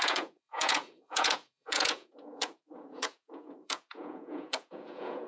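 Small magnetic balls clicking and clattering as they snap together: four quick rattling bursts of sharp clicks in the first half, then softer clinking with single sharp snaps about every half second to second.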